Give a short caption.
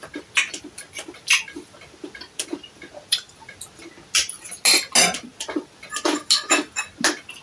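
Metal cutlery clicking and scraping on ceramic plates as knife, fork and spoon work through a meal: irregular light clicks.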